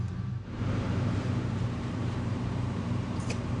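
Steady low mechanical hum of workshop background. From under a second in, a steady hiss joins it, with one brief click near the end.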